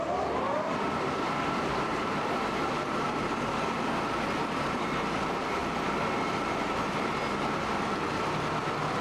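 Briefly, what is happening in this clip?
Jagenberg folder-gluer running: steady mechanical noise of its belts, rollers and carton blanks.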